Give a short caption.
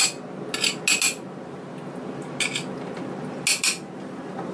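Steel knife clinking against a ceramic plate while cutting pan-fried abalone: about a dozen sharp clinks, several coming in quick pairs.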